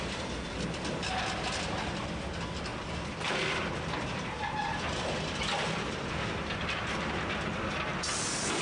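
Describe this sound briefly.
Cement tank wagons of a freight train rolling slowly past close by, with a steady rumble and scattered knocks and clanks from wheels and couplings.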